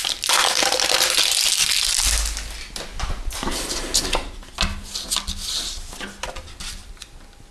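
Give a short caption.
Paper and a plastic liquid glue bottle being handled on a cutting mat.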